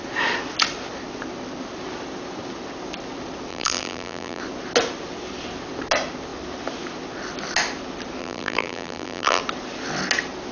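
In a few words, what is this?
baby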